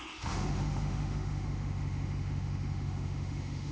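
Ford 6.7 Powerstroke V8 turbodiesel in an F-350 starting from cold through its 5-inch exhaust: a brief crank, then it catches about half a second in and settles into a steady idle.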